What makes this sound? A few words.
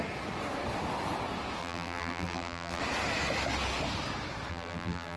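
fire engine siren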